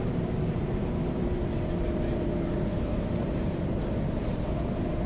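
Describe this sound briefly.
Caterpillar C13 diesel engine of a NABI 40-SFW transit bus, heard from the rear seats inside the bus as it drives.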